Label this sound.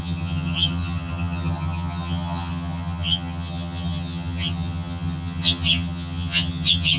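myna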